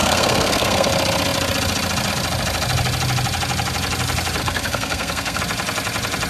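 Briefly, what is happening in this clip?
Wilesco D222 electrically heated twin-cylinder toy steam engine running fast with a rapid, steady beat.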